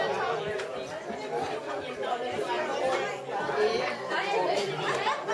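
Many people talking at once, overlapping voices with no single one clear.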